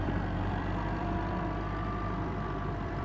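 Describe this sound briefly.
Kubota M6040SU tractor's four-cylinder diesel engine running hard in mud.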